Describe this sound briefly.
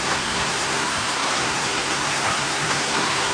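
Hailstorm: hail and heavy rain pelting down onto paved ground and a planted bed, a dense, steady hiss of impacts.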